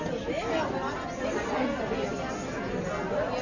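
Indistinct chatter of several people talking at once in a room, no single voice clear.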